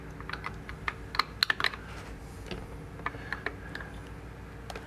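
Light, irregular clicks and ticks of a long screwdriver working screws out of a motorcycle's plastic handlebar cover. The clicks cluster between about a half and one and a half seconds in and thin out after, over a faint steady hum.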